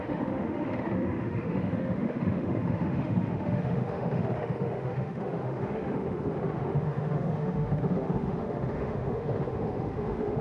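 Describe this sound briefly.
Automatic car wash machinery working over the car, heard from inside the cabin: a steady loud mix of spinning brushes and water against the body.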